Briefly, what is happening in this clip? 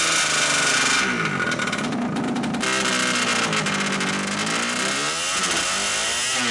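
Small two-stroke engine running through a home-welded expansion pipe with a wastegate hole, its revs swinging up and down unevenly again and again. It responds and revs only a little as the hole is manipulated, which is really weird behavior.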